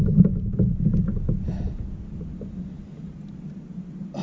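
A landed catfish being handled in the lap of an angler on a plastic kayak: a low rumble with many small knocks, loudest at first and fading by about three seconds in. A short hiss comes near the end.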